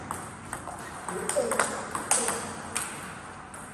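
Table tennis rally: the ball ticking sharply off paddles and the table about every half second, the exchanges cutting off abruptly just before the end.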